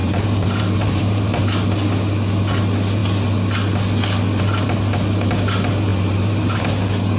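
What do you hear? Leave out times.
Marker pen writing on a whiteboard: faint irregular taps and short squeaks as the letters are drawn, over a steady low hum in the room.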